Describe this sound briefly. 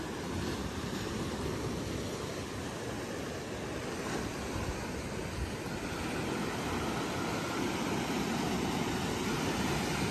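Sea surf breaking and washing over a rocky shoreline.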